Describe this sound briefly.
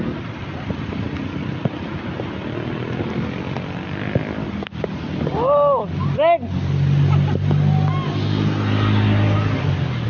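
Steady rush of rain and tyres on a waterlogged road from a moving vehicle.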